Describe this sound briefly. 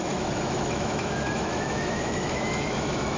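Himsen marine diesel generator engine starting on compressed air.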